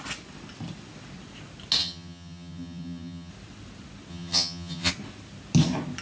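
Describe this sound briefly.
Handling of an acrylic paint tube and paintbrush.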